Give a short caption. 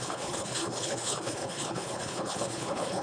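Steel scratch-stock cutter blade rubbed back and forth on an oiled Washita oilstone in quick, even strokes, honing off the burr left by filing.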